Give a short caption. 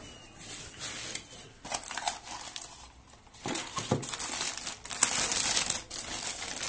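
Plastic packaging bags and a cardboard box being handled: irregular crinkling and rustling of plastic, with scattered taps and knocks of cardboard flaps and parts being lifted out.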